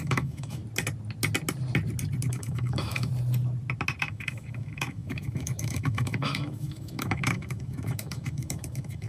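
Small screwdriver working tiny body screws out of a Mamiya RZ67 Pro II's top cover, heard as faint, irregular clicks and light ticks of metal on metal, along with the camera body being handled.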